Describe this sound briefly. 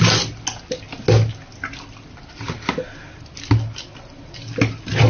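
Metal ladle knocking and scraping against a pot and plastic food containers while soup is ladled out, in irregular clinks and knocks.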